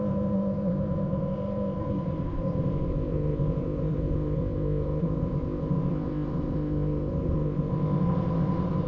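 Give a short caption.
MV Agusta F4's inline-four engine running at a steady freeway cruise, its note dropping in pitch at a couple of gear changes.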